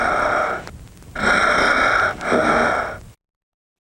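Raspy, breathy vocal sound, like hoarse gasps, heard three times. The last one cuts off suddenly.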